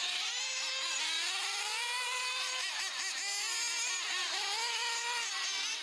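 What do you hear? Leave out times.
Several 1/8-scale off-road RC cars racing, their small high-revving motors running together in overlapping whines that rise and fall in pitch as they accelerate and brake round the track.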